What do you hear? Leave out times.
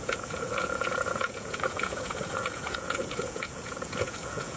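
Underwater ambience picked up by a submerged camera: a steady hiss with a dense, irregular crackle of small clicks.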